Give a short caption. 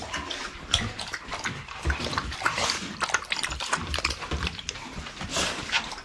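Dogs eating raw chicken heads: many small, irregular crunches and clicks of chewing through bone, with dog noises mixed in.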